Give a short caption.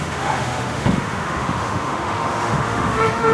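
Steady road-traffic noise.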